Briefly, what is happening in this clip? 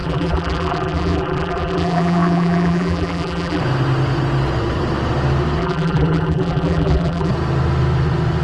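A John Deere 6920S tractor's six-cylinder diesel engine running steadily while it hauls a loaded grain trailer.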